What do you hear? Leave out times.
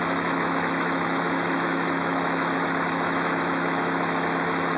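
Airboat's engine and propeller running very loud while under way.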